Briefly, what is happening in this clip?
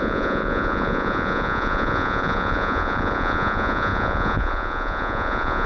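Floodwater rushing and churning below a low-head dam, heard from a camera at the water's surface, with many splashes knocking against the camera.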